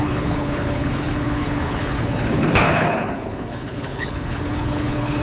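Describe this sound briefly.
Liebherr R976 crawler excavator's diesel engine running steadily under hydraulic load as the machine swings its bucket over a tipper truck.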